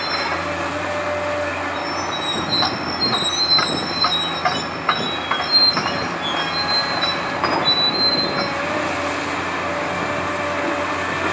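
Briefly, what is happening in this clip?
Steel screeching and squealing as a Verachtert VT 60 scrap shear on a Hitachi ZX 870LCH-5 demolition excavator grips and cuts a steel column, with a few sharp cracks, over the steady run of the excavator's diesel engine.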